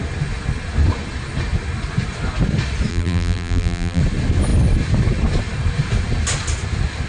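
Railway parcel vans rolling past close by: a steady low rumble of wheels on the rails, with a few sharp clicks from the wheels, two of them close together about two-thirds of the way through.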